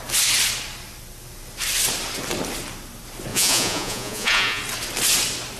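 Swishing rustles of hakama and bare feet sliding on tatami as two aikido practitioners move in a bokken exercise, with one sharp knock about four and a half seconds in, over a steady low hum.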